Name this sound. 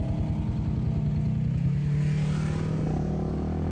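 UTV engine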